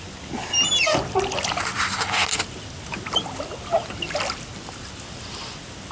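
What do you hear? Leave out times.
Oars rowing a small rowboat through calm water.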